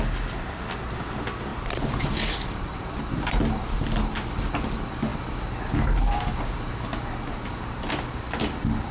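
Kittens clawing at and climbing a fabric curtain: irregular light clicks and taps, the loudest about three seconds in.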